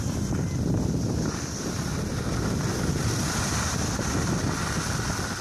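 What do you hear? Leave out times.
Wind buffeting the microphone as it moves downhill on skis, over a steady hiss of skis sliding on packed snow.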